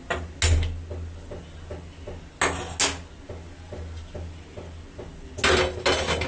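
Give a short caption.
Kitchen clatter of metal cookware and utensils being handled at the stove: a handful of sharp clanks.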